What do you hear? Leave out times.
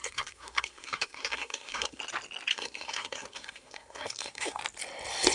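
Close-miked chewing and wet mouth sounds of a person eating dumplings: a steady run of small smacks and clicks, with a few louder bursts.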